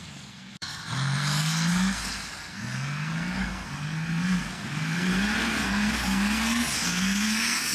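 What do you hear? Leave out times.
Mercedes-Benz OM603 straight-six diesel in an off-road buggy, revved hard again and again as the buggy slides around a dirt track.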